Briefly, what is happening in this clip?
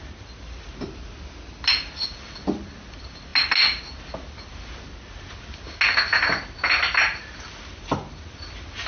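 Fired glazed ceramic pieces and kiln shelves clinking and knocking as they are lifted out of the kiln and set down on a table. Scattered single clinks.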